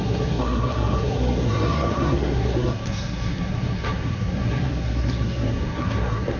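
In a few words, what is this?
telehandler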